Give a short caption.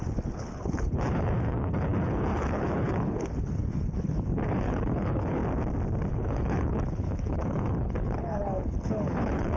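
Loud wind rushing over a camera's microphone during wingsuit freefall flight, a dense steady rush with uneven buffeting that swells and dips.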